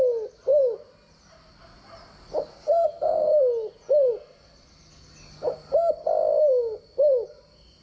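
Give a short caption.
Spotted dove cooing.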